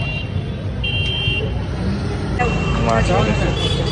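Busy street ambience: a steady low rumble of traffic with two short, high horn toots in the first second and a half, and voices near the end.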